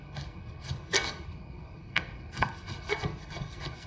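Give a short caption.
Kitchen knife slicing tomatoes on a wooden cutting board: irregular knocks of the blade meeting the board, about a dozen.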